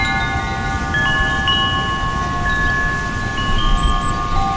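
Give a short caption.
Wind chimes ringing in the breeze: many tuned notes struck at random and left to ring, overlapping.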